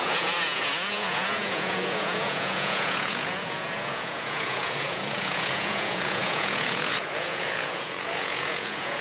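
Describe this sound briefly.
Several motocross bikes racing through a dirt-track corner, their engines revving up and down and overlapping as one rider after another passes. Loud throughout.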